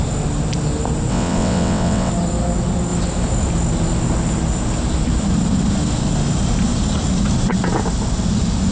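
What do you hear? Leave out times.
Summer outdoor ambience.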